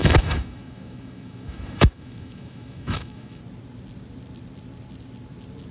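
Two loud, sharp knocks about a second and a half apart, then a fainter one about a second later, over a faint background.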